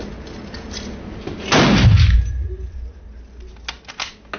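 A single shot from a Mauser K98k bolt-action rifle (7.92×57mm) about two seconds in, with a long echo that rolls away through the indoor range. Near the end comes a quick run of sharp metallic clicks as the bolt is worked to eject the case and chamber the next round.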